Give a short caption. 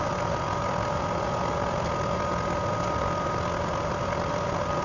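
Outdoor air-conditioning condenser unit running.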